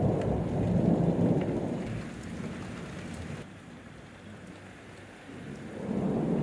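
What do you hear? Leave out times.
Thunder from nearby lightning rolling in long rumbles over steady rain.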